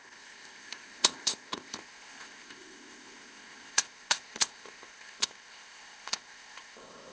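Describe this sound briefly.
Knife chopping carrots on a wooden cutting board: irregular sharp knocks, some in quick runs. Underneath is the faint steady sizzle of ground beef browning on sauté in an Instant Pot.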